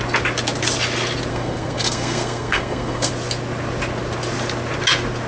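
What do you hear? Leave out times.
Clothes dryer running with a steady low hum, laundry tumbling in the drum with irregular clicks and knocks.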